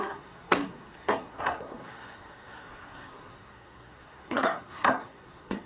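Table tennis backhand sidespin serves: crisp clicks of the paddle striking the celluloid ball and the ball bouncing on the table, in two quick runs of four or five clicks each with a pause of about three seconds between.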